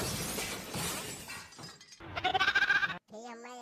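A loud noisy crash-like burst that fades over nearly two seconds, then a short break and a wavering, bleat-like cry of about a second.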